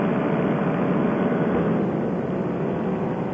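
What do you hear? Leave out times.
Paramotor engine and propeller running steadily under power, with a slightly wavering pitch.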